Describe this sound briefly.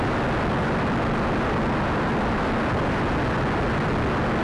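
Motorcycle ridden at highway speed: a loud, steady rush of wind over the microphone, with a low engine drone underneath.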